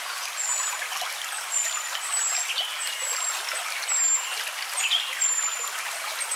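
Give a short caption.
Steady rush of flowing water, like a trickling stream.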